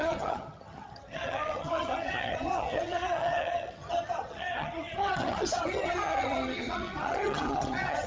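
Men's voices calling out at ringside in a near-empty boxing arena, with two sharp thuds, about five and a half and seven and a half seconds in, as the boxers exchange.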